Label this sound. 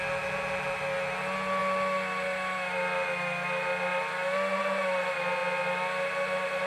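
drone motors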